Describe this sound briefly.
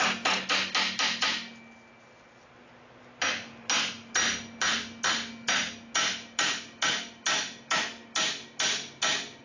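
Hammer tapping the new front axle pivot pin of a 1948 Ford 8N tractor in through its new bushing and spacers, the steel ringing with each blow: a short run of quick taps.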